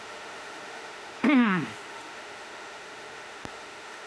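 Steady hiss of an industrial rack-mount computer's cooling fans running, with a man clearing his throat about one and a half seconds in and a single sharp click near the end.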